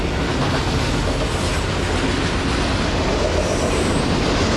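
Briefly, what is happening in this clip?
Autorack freight cars rolling past close by, their steel wheels running on the rails in a loud, steady rumble.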